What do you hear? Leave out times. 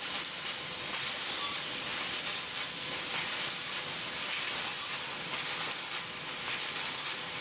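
12 kW fiber laser cutting 8 mm stainless steel plate: a steady hiss of assist gas blowing through the copper nozzle, crackling with many quick pops as the beam cuts through. A faint steady tone runs underneath.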